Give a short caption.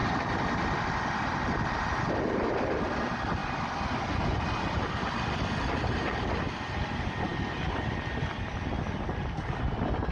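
Case IH Magnum 180 tractor's diesel engine idling steadily.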